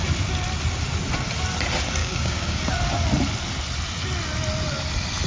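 Curry bird cooking in a pot over an open wood fire: a steady sizzle, with a sharp click about one and a half seconds in.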